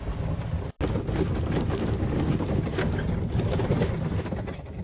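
Wind buffeting the microphone while riding in an open-sided cart, over a steady low rumble, broken by a split-second gap about a second in.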